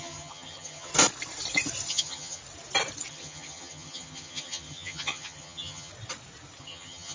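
Hot oil sizzling and bubbling around athirasam dough discs deep-frying in a steel pan, with many small crackling pops. Two sharp clicks stand out, about a second and two and a half seconds in.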